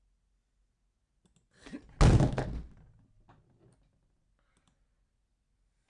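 A single loud thump with a rumbling decay of about a second and a half, followed by a few light clicks.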